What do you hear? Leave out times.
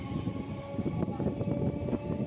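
Electric multiple-unit local train running through a station at speed, heard from on board: a steady rumble and rattle of wheels on track and the carriage.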